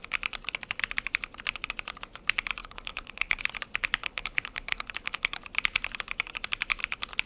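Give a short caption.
Continuous typing on a Wonderland Alice-layout mechanical keyboard with lubed Gateron Yellow linear switches and MT3 Serika keycaps: a fast, even stream of key clacks, broken by a few brief pauses.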